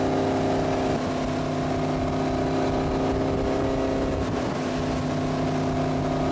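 Towboat's inboard engine running at a steady towing speed, heard from on board, over the rush of the wake water.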